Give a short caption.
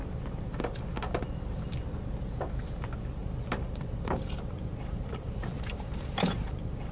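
Close-up eating sounds: chewing and wet mouth noises with scattered small clicks while a fried-chicken sandwich or wrap is eaten, over a steady low hum inside a parked car.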